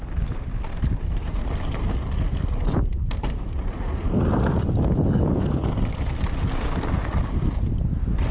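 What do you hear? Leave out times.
Wind buffeting a ride-mounted camera's microphone over the steady rumble of mountain-bike tyres on a dry dirt trail at speed, dropping briefly a few times.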